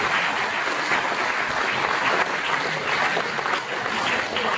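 Audience applauding, a dense steady clapping that stops near the end.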